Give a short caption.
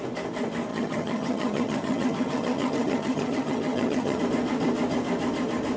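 Old hand-operated Singer sewing machine, converted to run from a 12 V 775 DC motor and belt, stitching cloth: a motor whirr with the needle mechanism's fast, even clatter.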